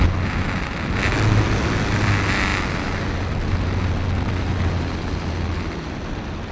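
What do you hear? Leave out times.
Multiplex FunCub RC plane's electric motor and propeller running, heard from a camera on the airframe, mixed with steady wind rush over the microphone.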